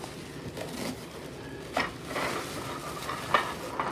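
Plastic bubble wrap rustling and crinkling as it is handled and pulled out of a cardboard box, with a couple of sharper crackles, one about halfway through and one near the end.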